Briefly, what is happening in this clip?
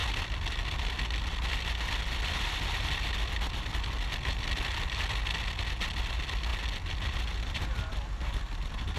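A Harley-Davidson motorcycle cruising at steady road speed: constant wind rush buffeting the helmet-mounted microphone over the even drone of the V-twin engine.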